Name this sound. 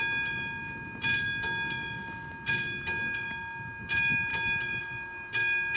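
crossing bell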